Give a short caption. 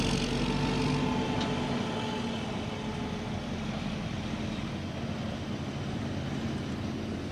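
The 12-litre Mack AMI inline-six turbo diesel of a 2004 Mack Granite truck running under way, its pitch rising and dropping back several times as it revs and settles.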